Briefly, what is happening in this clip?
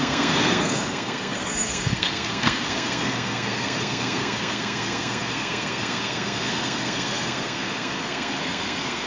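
Peterbilt garbage truck with a McNeilus body: its diesel engine idles steadily.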